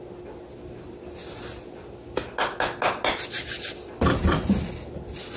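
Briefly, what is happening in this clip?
Hands folding and pressing soft biscuit dough on a floured board, mostly faint.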